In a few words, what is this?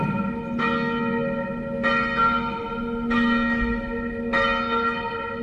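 church bell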